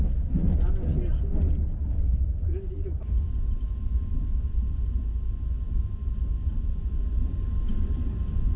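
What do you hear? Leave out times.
Cabin of an ITX-MAUM electric multiple-unit train running at about 126 km/h: a steady deep rumble of wheels on rail and car body.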